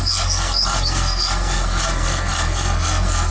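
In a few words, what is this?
bird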